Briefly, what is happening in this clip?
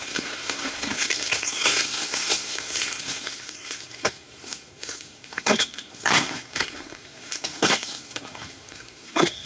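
Footsteps crunching over dry, cut oil palm fronds and leaf litter: irregular crackles and snaps.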